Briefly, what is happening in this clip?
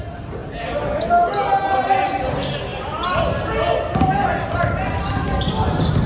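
Live basketball game in a large, echoing gym: a basketball bouncing on the hardwood court amid indistinct shouting from players and spectators.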